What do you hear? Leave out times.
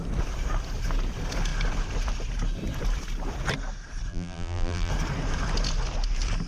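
Mountain bike running fast down a dirt trail: wind buffeting the camera microphone over tyre noise and repeated rattles and knocks from the bike over rough ground.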